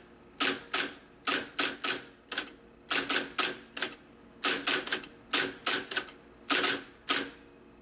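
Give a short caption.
IBM Selectric II electric typewriter typing: its typeball element strikes the paper in quick runs of sharp clacks broken by short pauses, over the steady hum of its running motor.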